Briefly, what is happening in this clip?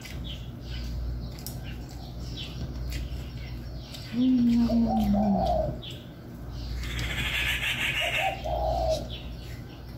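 A dove cooing.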